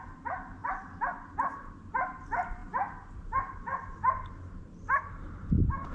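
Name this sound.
dog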